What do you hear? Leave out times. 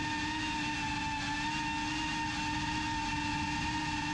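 GEPRC CineLog35 cinewhoop FPV drone's brushless motors and propellers whining steadily, recorded from the GoPro on board, the pitch wavering slightly as the throttle changes.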